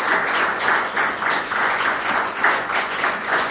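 Audience applauding, a dense patter of many hands clapping that thins toward separate claps near the end.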